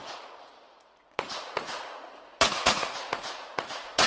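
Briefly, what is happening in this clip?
Handgun fired in fast strings of shots with short pauses between strings, each shot trailing off in echo.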